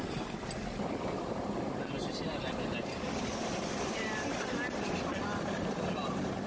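Steady road and engine noise heard from inside a moving car's cabin, with faint voices in the background.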